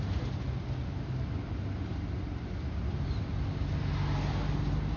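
Low engine hum and road rumble inside a moving bus, with a thud right at the start as it goes over a bump.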